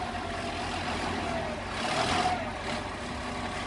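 LMTV military truck's diesel engine running just after starting, with a brief rise and fall in revs about two seconds in. It is the first start after the electrical rewiring, and it runs normally.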